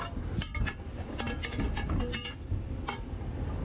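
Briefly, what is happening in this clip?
An engine idling steadily, with repeated metallic clinks, knocks and rattles of a tow chain being handled and hooked behind a truck's front wheel.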